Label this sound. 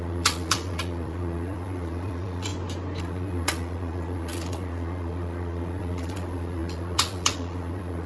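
torque wrench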